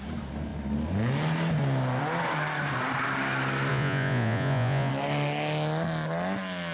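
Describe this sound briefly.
Rally car engines revving hard as cars come through a corner one after another, the pitch climbing and dropping again and again with throttle and gear changes, with some tyre squeal.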